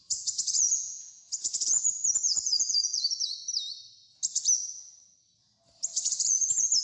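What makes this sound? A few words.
sunbird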